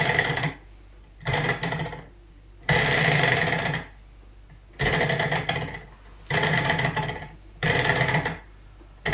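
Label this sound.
Stirling engine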